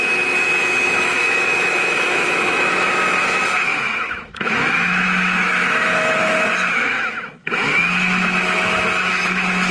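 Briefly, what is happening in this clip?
Chainsaw running at high revs while carving into a log.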